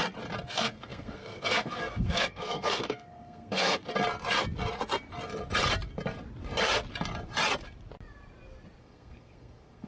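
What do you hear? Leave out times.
A mattock blade chopping into roots and earth.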